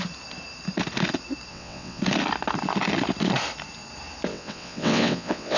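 A plastic lock-lid food container is pushed and slid over asphalt by hand, making short scraping sounds and a few sharp plastic clicks.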